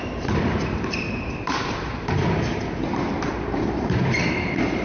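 One-wall handball rally: the ball slapped by bare hands, hitting the wall and bouncing on the court, four sharp smacks spaced a second or so apart. Two short sneaker squeaks on the court surface fall between them.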